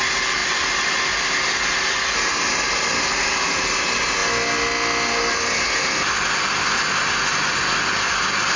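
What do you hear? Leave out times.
Hwacheon Hi-TECH 230 CNC turning center machining a hydraulic valve bushing: a steady machine whine and hiss of the spindle, live tooling and cutting, with held tones that shift as the operations change from turning to cross-drilling to drilling. The sound changes abruptly in pitch and level several times.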